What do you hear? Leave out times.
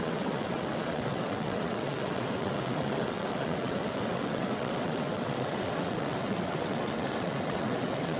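Icy mountain river rushing over stones: a steady, loud noise of fast water.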